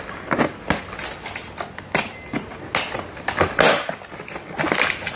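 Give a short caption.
Plastic wrapping on a hard-shell suitcase being handled and rubbed by hand: scattered crinkles and small clicks.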